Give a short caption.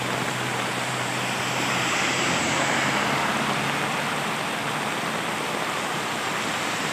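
Steady heavy rain falling on pavement and a wet road, with motor vehicles passing.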